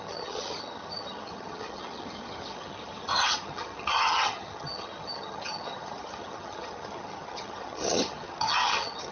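Close-up mouth sounds of a person eating spicy noodle salad: two pairs of short, hissing slurps and sucked-in breaths, one pair about three and a half seconds in and another near the end.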